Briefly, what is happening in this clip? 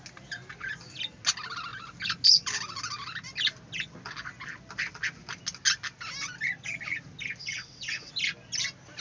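Budgerigars chattering.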